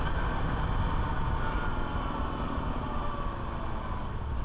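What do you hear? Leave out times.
Motorcycle engine heard from the rider's seat with steady road noise.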